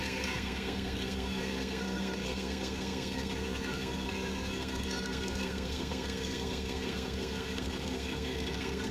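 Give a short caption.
Boat engine running with a steady hum.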